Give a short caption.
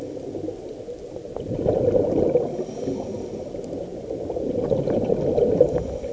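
Scuba diver breathing through a regulator underwater.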